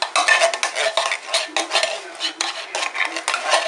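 A metal spoon stirring a thick, creamy mixture of noodles, cheese and cream of chicken soup in a metal pan, scraping and clinking against the pan in quick strokes, about four a second, starting about half a second in.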